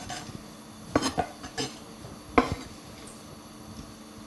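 Kitchen knife scraping chopped seafood off a wooden cutting board into a metal strainer bowl: a few scattered sharp clinks and knocks, the loudest about halfway through.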